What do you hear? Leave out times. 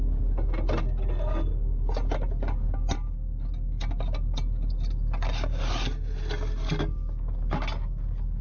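Metal tow-dolly gear being handled.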